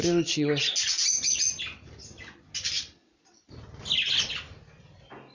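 A flock of budgerigars chirping and chattering in short high calls, with a flutter of wings as birds come and go at a hand-held feeder.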